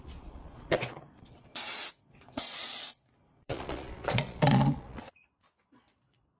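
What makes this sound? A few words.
spray can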